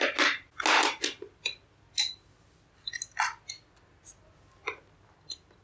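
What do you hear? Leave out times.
Hard plastic housing of a hot glue gun being handled and pried open after its screws are out.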